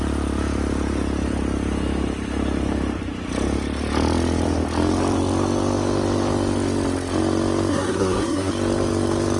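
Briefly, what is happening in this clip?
Quad bike engine running under way.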